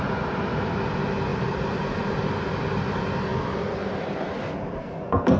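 Steady background hum, then two sharp slams about two-thirds of a second apart as the front bonnet of a Peugeot e-208 is shut, the second one heavier and deeper.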